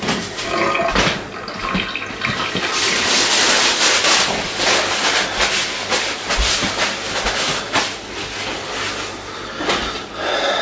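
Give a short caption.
Kitchen tap running into a stainless steel sink, the water splashing over a hand.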